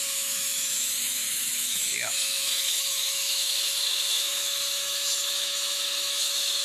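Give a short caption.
Small vacuum running with a steady whine over a rushing hiss of air, its hose nozzle working down inside a beehive between the frames.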